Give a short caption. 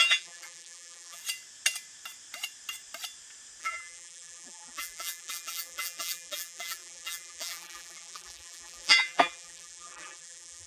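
Two steel knife blades clinking and scraping against each other as one knife is sharpened on the other.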